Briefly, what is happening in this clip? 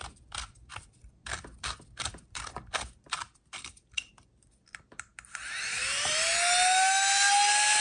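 A run of small clicks from handling the Flextail Zero Pump.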